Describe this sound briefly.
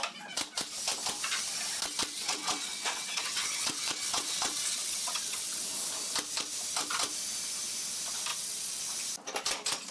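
Pneumatic brad nailer driving nails into pine boards: many short sharp shots, some in quick runs, with a hiss of air.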